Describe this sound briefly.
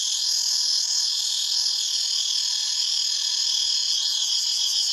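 Chorus of cicadas buzzing steadily, a continuous high-pitched drone with a fast fluttering texture.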